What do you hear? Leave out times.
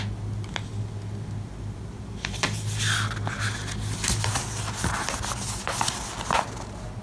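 A paper instruction leaflet being handled and unfolded: faint rustling of paper with scattered sharp ticks and crackles.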